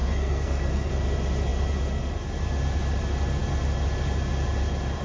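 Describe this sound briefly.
Helicopter cabin noise in flight: a loud, steady drone of rotor and engine.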